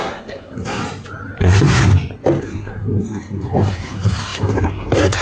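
Rummaging through belongings in a search: rustling and handling noises in irregular bursts, with small knocks and a sharp click a little after five seconds in.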